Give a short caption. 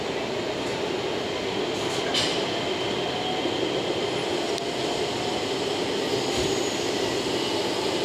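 EF67 electric locomotive moving slowly on depot tracks, a steady rumble of wheels and running gear.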